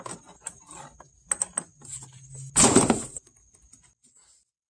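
Wrench clicking against the oil cooler return line fitting at the radiator while it is being loosened: a run of sharp metallic clicks, with a louder scraping clatter about three seconds in.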